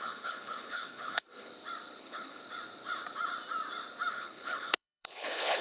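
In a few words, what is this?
rifle shot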